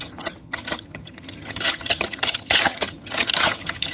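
A foil trading-card pack wrapper crinkling and tearing as it is pulled open by hand, in quick irregular crackles that begin shortly after the start.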